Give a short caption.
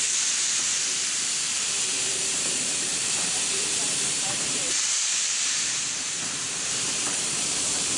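Steam locomotive, GWR pannier tank No. 9600, hissing steam steadily, with several stronger surges of hiss.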